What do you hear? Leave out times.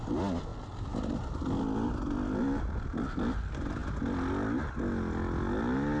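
Dirt bike engine ridden hard over rough pasture, its pitch rising and falling again and again as the throttle is opened and closed.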